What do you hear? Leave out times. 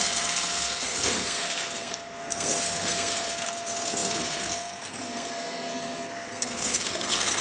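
Shark vacuum cleaner running over carpet: a steady motor whine under dense hiss, with constant crackling and rattling as crunchy debris is sucked up.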